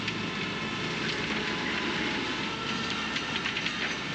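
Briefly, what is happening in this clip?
Fendt tractor engine working under load as it pulls a forestry mulcher up a steep slope, the mulcher's rotor whining steadily, growing louder as it comes closer.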